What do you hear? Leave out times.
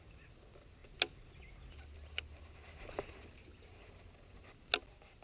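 Scattered sharp clicks and knocks from a baitcasting rod and reel being handled and cast.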